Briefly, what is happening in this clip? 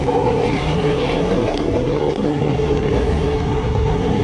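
Motorcycle engine accelerating, its pitch climbing steadily.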